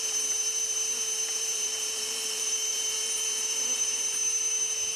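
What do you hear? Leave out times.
A steady hum made of several held tones, one low and some high-pitched.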